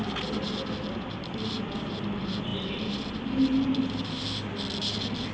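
Irregular scratchy rustling of paper being handled and rubbed flat as glued paper cutouts are pressed onto a sheet, over a low steady hum.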